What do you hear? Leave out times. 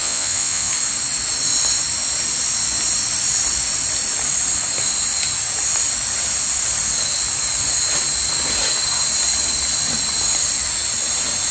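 Chorus of night insects: several steady high-pitched trilling tones, one higher and one lower, going on without a break, with a few faint ticks.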